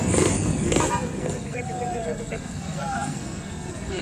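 Road traffic of cars and motorcycles moving slowly through a steep hairpin bend, a steady low engine rumble, with people's voices and a few calls over it.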